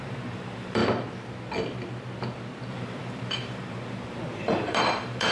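Metal soft-plastic bait mold halves and pins being handled and set down, giving sharp metallic clinks and knocks with a short ring. They come singly at first, then several in quick succession near the end.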